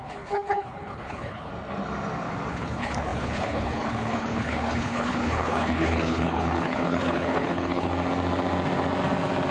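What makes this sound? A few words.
diesel train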